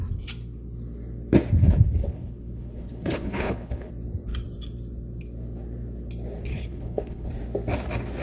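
Metal cutlery (a spoon, fork and knife) clinking and scraping in short, scattered clinks as it is slid into the pockets of a fabric roll bag, the loudest knocks about two seconds in.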